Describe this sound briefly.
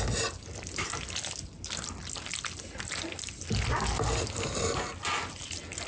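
Spatula stirring fusilli pasta into a thick minced-meat sauce in a nonstick frying pan: wet squelching with irregular scrapes and taps against the pan, a few louder knocks among them.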